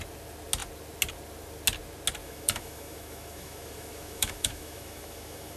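A few scattered computer keyboard keystrokes, about nine sharp clicks at irregular intervals with a pause near the middle, over a steady low hum.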